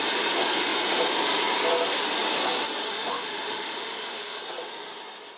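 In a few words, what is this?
steam locomotive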